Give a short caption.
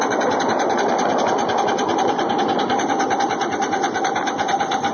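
Ride-on miniature steam locomotive pulling its train along the track: a fast, even mechanical clatter that keeps up without a break.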